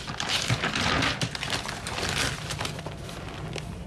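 Paper rustling and crinkling, with a few light clicks, as a sheet of chart paper is moved aside and a spiral notebook is handled; it dies down after about two and a half seconds.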